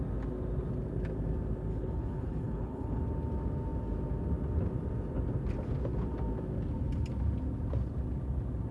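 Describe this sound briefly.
Car driving along a road: a steady engine and tyre rumble with a faint hum over it and a few light clicks.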